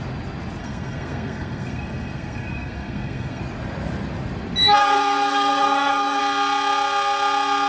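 CC 206 diesel-electric locomotive running with a low rumble, then about four and a half seconds in its air horn sounds one long steady multi-note blast of about four and a half seconds: the semboyan 35 signal given as the train departs.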